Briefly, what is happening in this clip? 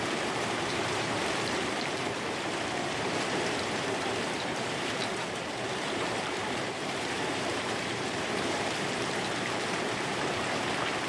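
Heavy hail and rain pelting down in a violent storm, a loud, dense, unbroken patter on the terrace and its furniture.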